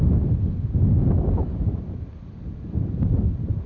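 Wind buffeting an outdoor camcorder microphone: a low, noisy rumble in gusts, strongest over the first two seconds and again about three seconds in.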